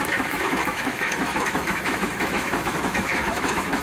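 Steam traction engine running steadily as it rolls past on steel wheels, a loud, dense clatter of fast irregular strokes with steam noise.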